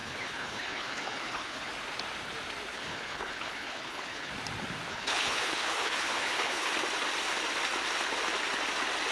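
Small stepped garden waterfall splashing steadily into a pond, the water rushing louder from about five seconds in, close to the falling water.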